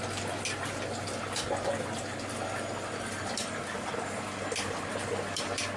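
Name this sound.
dripping water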